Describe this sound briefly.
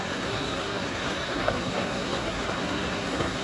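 Steady rushing of running water, a stream or river, with a few faint taps scattered through it.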